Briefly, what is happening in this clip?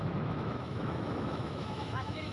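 Road noise from moving traffic and a truck engine, with wind buffeting the microphone.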